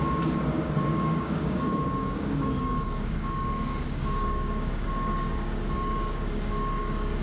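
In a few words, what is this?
loader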